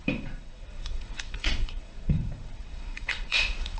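Marker pen on a whiteboard: scattered short taps and squeaky strokes as writing goes on, with a sharp click about three and a half seconds in.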